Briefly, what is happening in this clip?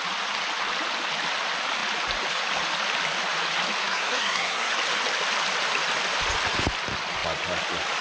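Shallow creek water rushing over rocks in a riffle, a steady rush that grows louder and louder.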